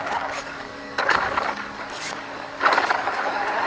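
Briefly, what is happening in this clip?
Radio-controlled monster truck driving over gravel, heard from its onboard camera: a steady motor and gear whine that rises and falls with the throttle.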